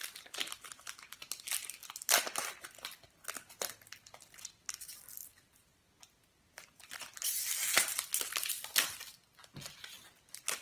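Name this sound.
booster pack wrapper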